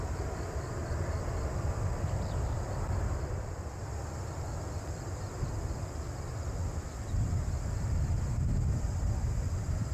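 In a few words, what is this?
insects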